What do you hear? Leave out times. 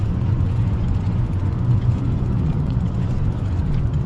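Bicycle riding along: a steady low rumble with scattered clicks and ticks from the bike's mechanism.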